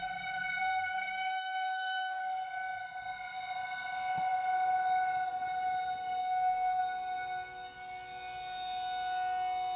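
Rooftop civil-defence warning siren sounding one long steady tone, its loudness slowly swelling and fading.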